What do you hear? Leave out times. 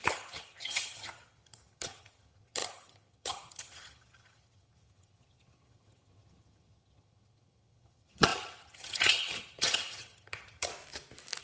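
Glossy glitter slime, clear slime tinted with eyeshadow, being stretched, folded and squeezed by hand, giving crackling and popping sounds in several bursts with quiet pauses between.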